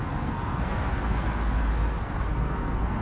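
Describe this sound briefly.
Steady traffic noise from the elevated Gardiner Expressway: a continuous low rumble of passing vehicles that swells and eases.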